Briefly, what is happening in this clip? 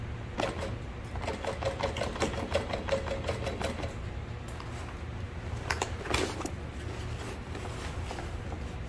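Juki sewing machine stitching a seam through heavy waterproof canvas: a steady motor hum under a rapid, even run of needle strokes.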